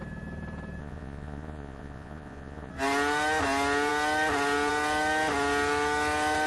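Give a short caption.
Formula 1 car engine at high revs, its pitch climbing and dropping back in quick steps as it shifts up through the gears.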